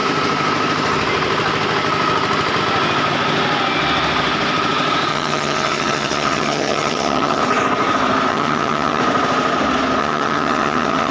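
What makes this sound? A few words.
tractor engine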